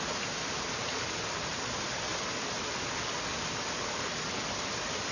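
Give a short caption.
Small waterfall pouring over a rock ledge into a shallow stream pool, a steady rushing noise with no break.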